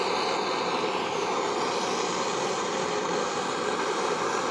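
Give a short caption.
Gas blowtorch running with a steady roar, its flame heating a small copper boiler fitting for silver soldering.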